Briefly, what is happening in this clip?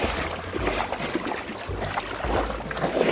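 Wind rumbling on the microphone, with irregular swishing and rustling as someone moves through dry streamside grass and shallow water.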